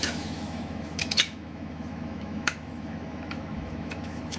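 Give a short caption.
Plastic top cover and rubber vent caps of a sealed lead-acid battery being handled and pressed into place: a run of scraping and rubbing with a handful of sharp plastic clicks.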